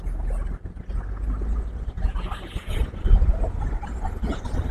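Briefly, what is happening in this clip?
Wind buffeting a clip-on lavalier microphone with a furry windshield: an uneven, gusty low rumble with rustles, dropping out briefly a few times.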